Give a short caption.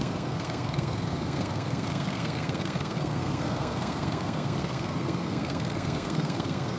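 Motors of several outrigger fishing boats running steadily as the boats push out through breaking waves, mixed with the constant wash of surf.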